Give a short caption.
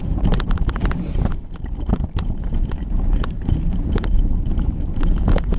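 Hardtail mountain bike rolling over a gravel forest trail, heard through a camera taped to the handlebars: a constant clatter of irregular knocks and rattles as the bars jolt over the stones, over a low rumble.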